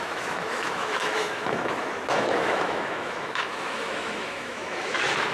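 Ice hockey play in a rink: scattered sharp clacks of sticks and puck over a steady background hum of the arena. The loudest is a single bang about two seconds in, with echo trailing after it, and another knock comes about a second later.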